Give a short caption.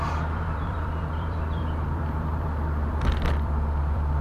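Convertible car driving, with a steady low engine hum and road noise.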